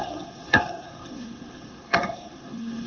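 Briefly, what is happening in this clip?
A wooden spatula stirring and lifting cooked green beans in a pan.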